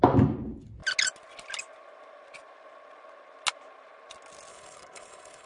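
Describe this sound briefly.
Side cutters snipping through reader pigtail wires.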